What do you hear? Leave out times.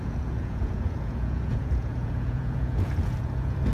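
An engine running with a loud, steady low drone.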